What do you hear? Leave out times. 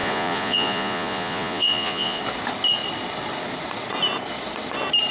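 Four-wheel drive jolting slowly over a rutted dirt track: a steady rush.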